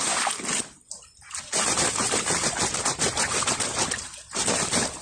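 A landed carp thrashing, heard as rapid, irregular wet slapping and splashing in two bursts, with short breaks about a second in and again just past four seconds.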